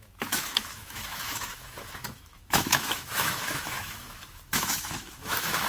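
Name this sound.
palm tree rustling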